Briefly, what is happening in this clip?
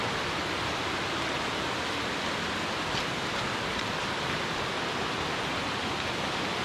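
Steady rush of a rocky creek and a low waterfall: an even hiss of running water.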